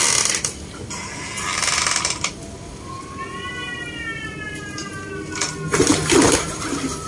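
A cat meowing: one long, slowly falling meow about midway, with bursts of rustling noise before it and a short loud burst of noise after it.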